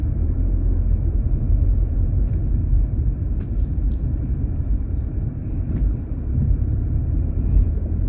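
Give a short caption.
Low, steady rumble of a car's engine and tyres, heard from inside the cabin as it drives along a street.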